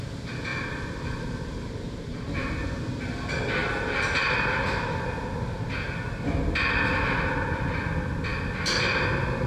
construction fence in the wind, Vienna
contact mics on a construction fence
Vienna, Austria, 10 August, ~12:00